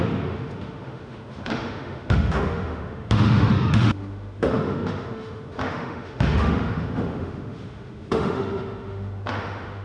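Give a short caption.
Basketball bouncing on a hardwood gym floor during a shooting session.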